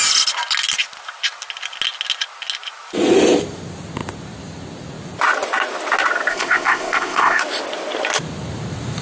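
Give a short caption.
Handling a plastic power strip and its cord: irregular clicks, rattles and scraping of plastic and metal parts.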